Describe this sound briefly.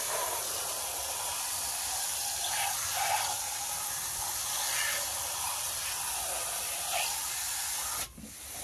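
Steady hiss of a thin water jet spraying and splashing over mud-covered plastic toy vehicles, rinsing the mud off.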